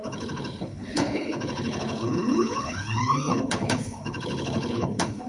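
Motorised plate stage of a CAMAG TLC Scanner 4 moving the TLC plate under the light spot, its motor giving a whine that rises in pitch over about a second in the middle, with a few sharp clicks.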